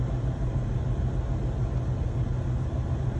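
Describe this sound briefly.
Road and engine noise inside a moving car's cabin.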